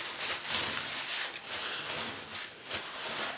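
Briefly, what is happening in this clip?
Crumpled paper towel rubbed back and forth over a plastic stencil on a water-sprayed, ink-covered paper page, a rustling scrape with a few light knocks, wiping the wet Distress ink off through the stencil.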